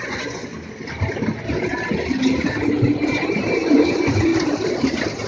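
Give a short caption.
Kiddie train ride running on its track, a steady mechanical running noise amid the mixed din of a fairground crowd.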